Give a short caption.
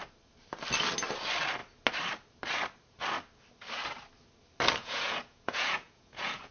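A sheet of paper being handled and rubbed against a board: a run of about a dozen short rustling scrapes, some starting with a sharp click.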